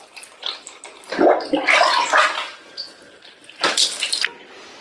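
Wet splashing and rubbing noises of a freshly bathed cat being handled and towelled, in a noisy burst through the middle, then a quick run of sharp clicks near the end.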